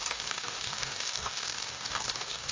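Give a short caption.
Breadcrumb-coated fish fillets deep-frying in hot oil in a pan.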